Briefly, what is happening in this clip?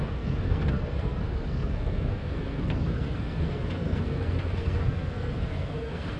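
Safari jeep driving on a forest dirt track: a steady, loud rumble of engine and wind noise.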